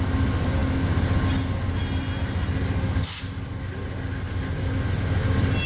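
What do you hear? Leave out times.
Amtrak passenger train passing close by on a curve.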